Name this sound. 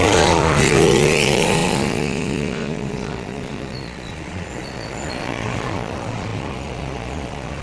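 vehicle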